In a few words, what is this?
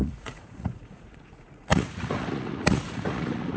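shotgun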